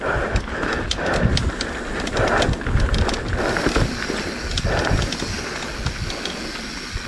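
Mountain bike ridden over a rough dirt trail: tyres on the ground and the bike rattling with many irregular small knocks, over a low rumble of wind on the microphone.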